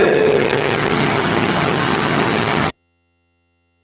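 A man's voice trailing off at the very start, then a steady hiss of background noise from an old video recording. The noise cuts off abruptly into dead silence about three seconds in.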